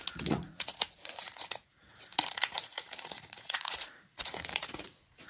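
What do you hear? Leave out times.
Foil Pokémon booster pack crinkling in the hands and being torn open, in irregular crackly bursts.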